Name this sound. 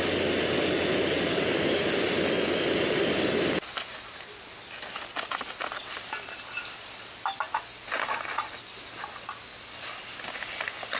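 gas stove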